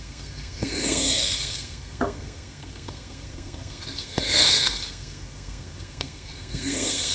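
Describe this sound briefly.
Cross-stitch thread being pulled through 14-count Aida cloth.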